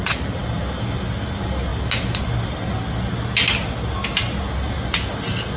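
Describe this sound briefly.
A steel spoon clinking against a glass bowl as chopped green chillies are tipped in.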